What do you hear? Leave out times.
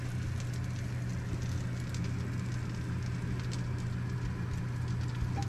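Food sizzling and crackling in a pan of melted butter on the stove, over a steady low hum.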